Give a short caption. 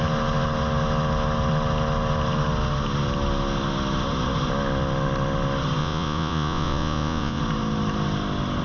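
Single-cylinder four-stroke pit bike engine running at a steady cruising pitch, with wind buffeting the microphone.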